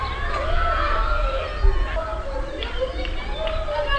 hosingen, school yard
At a school yard at the end of the first morning intermission. Groups of school kids running around and finally gather at the school entrance.
Hosingen, Schulhof
Auf einem Schulhof am Ende der ersten Großen Pause. Gruppen von Schulkindern rennen umher und versammeln sich schließlich am Schuleingang.
Hosingen, cour de l'école
Dans la cour de l’école à la fin de la première récréation de la matinée. Un groupe d’écoliers court dans toutes les directions avant de se rassembler à l’entrée de l’école
Project - Klangraum Our - topographic field recordings, sound objects and social ambiences
Hosingen, Luxembourg, 11 July 2011, 12:40